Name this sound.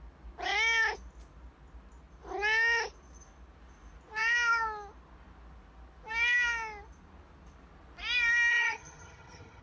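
cat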